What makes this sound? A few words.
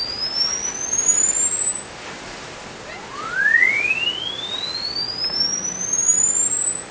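test tone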